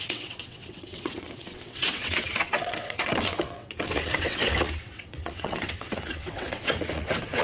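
Packaging being handled: a paper wrapper rustling and crinkling as it is slid off a drone remote controller and tucked into its box, with many sharp clicks and knocks of the plastic controller and its parts against the cardboard and pulp-fibre insert.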